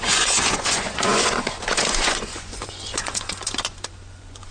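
Paper gift wrapping rustling and crinkling in bursts as it is pulled off a box, followed by a few light clicks as a bottle is lifted out of a wooden box.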